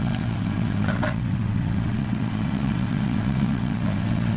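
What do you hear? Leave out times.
Bobcat 325 mini excavator's diesel engine running steadily while the boom and bucket work, with scattered clatter and scraping of gravel from the bucket digging the pile.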